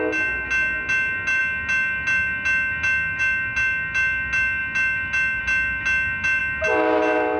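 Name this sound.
train horn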